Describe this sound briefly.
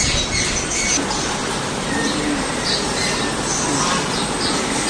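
Several birds chirping and squawking in quick, short high calls over steady outdoor background noise.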